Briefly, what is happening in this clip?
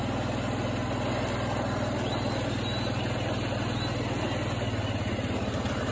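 Snowmobile engine running steadily at low speed, a constant low hum with little change in pitch.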